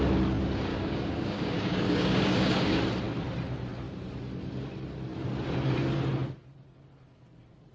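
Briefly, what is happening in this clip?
Car engines running as vehicles drive by at night, with a steady low hum.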